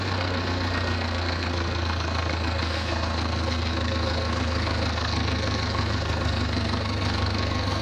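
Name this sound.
tractor engine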